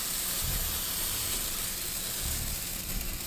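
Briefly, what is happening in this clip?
Aerosol can of Easy-Off Heavy Duty oven cleaner spraying onto a warmed-up motorcycle exhaust header.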